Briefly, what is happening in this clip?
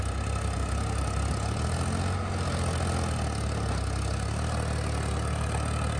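Tractor diesel engine running hard under load while straining on a tow rope, its rear wheel spinning in the dry field.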